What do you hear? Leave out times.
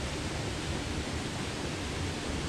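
Steady rush of flowing water from a rocky forest stream, an even hiss with no breaks.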